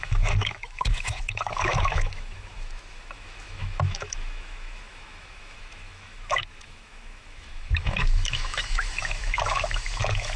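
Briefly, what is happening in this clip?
Seawater sloshing and splashing against a camera held at the waterline in shallow surf, with a low rumble as waves buffet it. It comes in irregular loud surges with quieter gaps between them.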